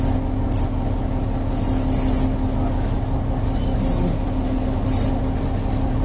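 Fishing boat's engine running steadily, a low hum and rumble at an even level, with a few short hissing sounds over it.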